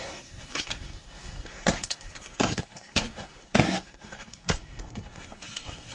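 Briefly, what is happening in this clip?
Ice axe striking and breaking into rime ice: a string of irregular sharp crunching, splintering hits.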